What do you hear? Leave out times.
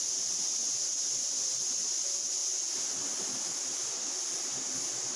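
A loud, steady hiss, strongest high up, that starts abruptly and holds at an even level with no rhythm.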